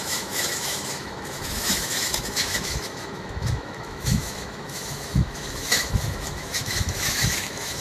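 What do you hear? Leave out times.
Clear plastic wrapping rustling and crinkling in irregular bursts as it is pulled off a microphone stand.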